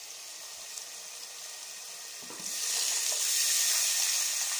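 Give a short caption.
Tomato masala sizzling gently in a hot pan.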